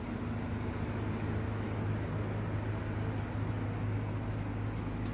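A steady mechanical hum from a running motor: a constant low drone with a hiss over it, unchanging.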